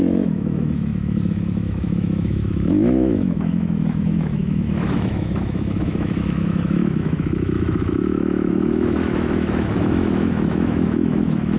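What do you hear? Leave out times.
Honda 250 dirt bike engine running under way, its pitch rising and falling as the throttle opens and closes.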